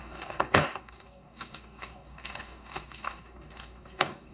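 Knife cutting a piece from a stick of butter and its paper wrapper crinkling, with a run of light clicks and taps and two sharper knocks, one about a second in and one near the end.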